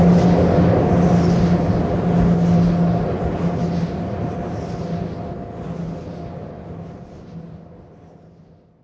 Moult-Chicheboville, France - Windmill
Windmill with strong wind, Zoom H6 and Rode NTG4
Normandie, France métropolitaine, France, 28 November, 17:03